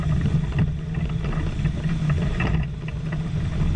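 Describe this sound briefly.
STAR 660 6x6 military truck's engine running steadily under load as it drives slowly over rough ground, heard from inside the cab, with frequent short knocks and rattles.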